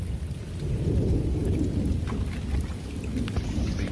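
Rain falling on a wet yard and fence, with scattered drips and a low, uneven rumble that swells about a second in.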